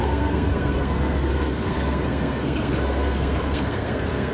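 Loud, steady cabin noise inside a hurricane hunter aircraft in flight: the deep drone of its turboprop engines, with a thin steady whine above it and a few faint ticks of rattling equipment.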